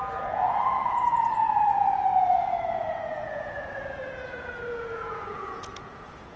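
Siren wailing: a long tone that rises over about the first second, then falls slowly for about five seconds and fades out.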